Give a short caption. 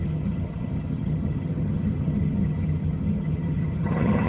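Bald eagle calling.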